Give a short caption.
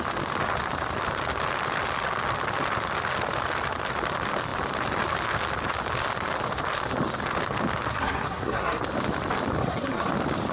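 Wind buffeting the microphone of a handlebar-mounted camera on a moving bicycle, over the hum of the tyres on asphalt, with many small rattling clicks from road vibration.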